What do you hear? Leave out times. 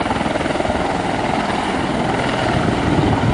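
Military helicopter running, a loud steady rotor and turbine noise with a fast, even beat.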